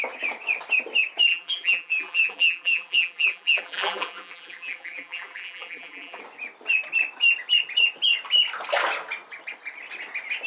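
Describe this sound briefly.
Khaki Campbell ducklings peeping.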